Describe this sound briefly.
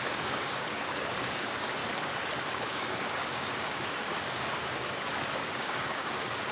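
Creek water rushing over a small waterfall: a steady, even rush of water.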